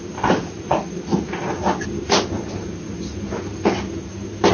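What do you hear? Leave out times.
Primus canister gas stove burning steadily under a titanium mug, a low even hum, with scattered sharp clicks and knocks spaced irregularly through it.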